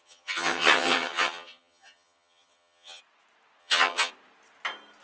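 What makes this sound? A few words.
clattering objects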